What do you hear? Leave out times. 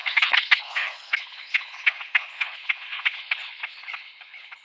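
Great crested grebe calling.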